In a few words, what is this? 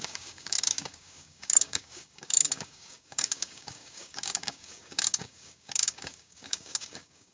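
ratchet wrench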